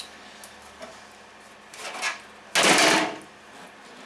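Handling noise as a roof vent fan is lifted and slid out of its cardboard box: a few short scrapes, then one louder rustling scrape of about half a second around three seconds in.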